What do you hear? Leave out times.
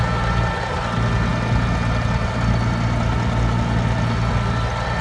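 John Deere tractor's diesel engine running steadily under load while it pulls a cotton stalk pulling machine through the field.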